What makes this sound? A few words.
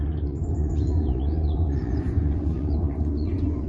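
birds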